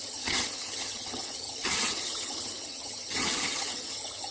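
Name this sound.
knocking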